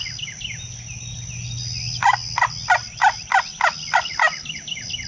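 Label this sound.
turkey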